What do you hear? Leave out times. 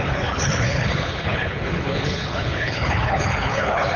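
Basketball bouncing on a hardwood gym floor, with indistinct voices and short high squeaks echoing in a large indoor gym.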